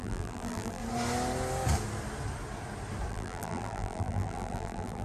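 BMW M340i's turbocharged straight-six through an Active Autowerke aftermarket exhaust, heard inside the car's cabin while driving: the revs climb for about a second, then drop with a short sharp crack about two seconds in, and the engine settles into a steady low drone over road noise.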